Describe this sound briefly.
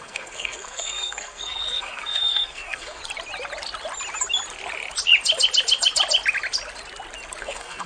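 Small songbirds calling in short runs of sharp, repeated chirps over a steady trickle of running water.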